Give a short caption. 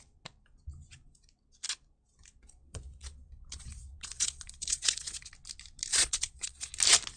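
Foil wrapper of a Pokémon booster pack crinkling and tearing as it is ripped open by hand. Scattered light rustles and clicks come first.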